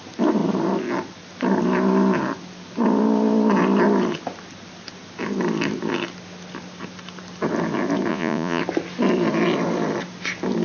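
Ginger kitten growling over pieces of chicken in about eight bouts of roughly a second each with short pauses between them: guarding its food.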